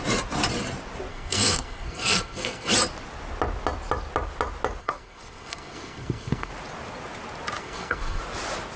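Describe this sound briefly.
Knife scraping and shaving peeled wood in several strokes.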